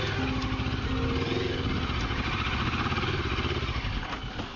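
Moto Morini X-Cape 650's parallel-twin engine running at low speed as the motorcycle climbs a rocky off-road track, quietening near the end.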